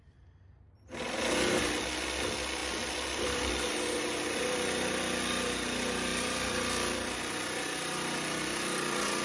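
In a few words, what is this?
jigsaw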